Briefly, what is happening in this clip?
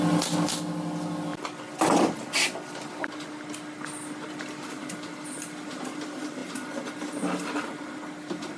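Irregular sharp clicks and knocks over a steady machine hum.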